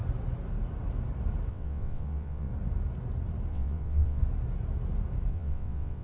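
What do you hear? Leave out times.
Steady low rumble of a car driving slowly, its engine and tyres heard from inside the vehicle.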